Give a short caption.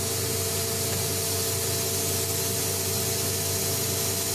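Steady machine noise: a constant mid-pitched whine and a low hum over an even, bright hiss, unchanging in level.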